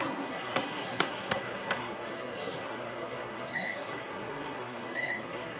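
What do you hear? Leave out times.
Sharp microwave oven keypad beeping as its buttons are pressed in turn.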